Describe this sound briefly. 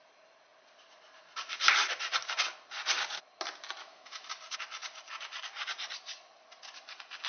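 A kitchen knife cutting through an eggplant on a plastic cutting board.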